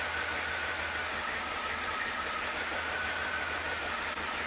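Chevrolet Performance 350 H.O. small-block V8 running steadily in its first minutes after a first-ever start, with a steady high whine above the engine noise.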